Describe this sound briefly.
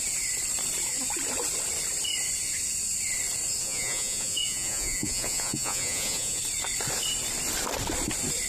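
A steady high-pitched insect chorus.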